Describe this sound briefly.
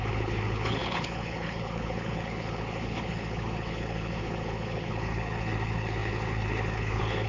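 Diesel engines of a JCB 3DX backhoe loader and a farm tractor running steadily, an even low hum.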